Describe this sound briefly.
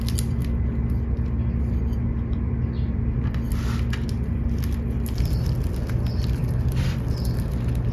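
Soft clicks and taps of hands handling flatbread and a wooden spoon on a ceramic plate, over a steady low hum.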